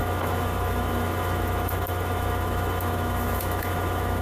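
Steady electrical hum from the recording setup, with a few faint, light clicks from trading cards being handled.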